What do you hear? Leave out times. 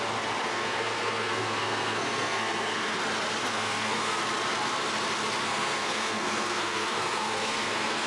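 Babaranjang coal train's loaded hopper wagons rolling past at close range: a loud, steady rush of steel wheels on the rails.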